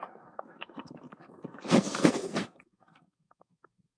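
A paper Happy Meal bag crinkling and rustling as it is handled, with one loud burst of crinkling about two seconds in, after which the sound cuts off.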